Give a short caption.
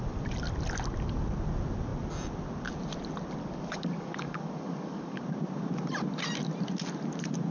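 Kayak paddle strokes through lily pads: scattered splashes, drips and light knocks of the paddle in the water.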